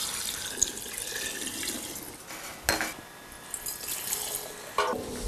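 Infused moonshine poured from a stainless steel pot through a plastic funnel into a glass mason jar, a steady splashing stream. A single sharp knock comes about two and a half seconds in, after which the pour is quieter.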